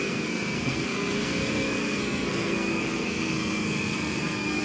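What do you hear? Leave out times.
A steady motor drone whose pitch wavers slightly, over a low rumble.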